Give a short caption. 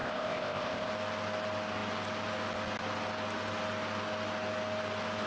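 Steady hum and hiss of a running appliance motor, with a constant thin whine.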